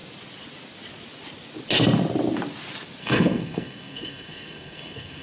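A wooden rolling pin knocking twice on a stone countertop, about a second and a half apart, each knock followed by a short rattle as it settles. Otherwise only faint room sound.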